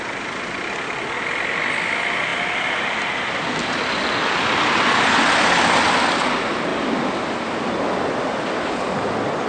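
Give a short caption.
Street traffic: a motor vehicle passing.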